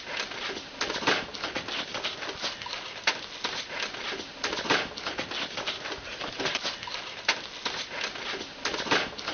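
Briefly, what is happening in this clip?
Dense, irregular clattering, knocking and squishing as food and other objects are forced into and rubbed over a plastic VHS player, with a few sharper knocks.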